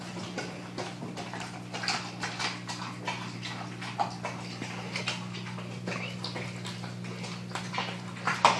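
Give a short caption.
American Staffordshire Terrier chewing a whole raw chicken: many irregular crunches and wet clicks as it bites and tears at the meat and bone, over a steady low hum.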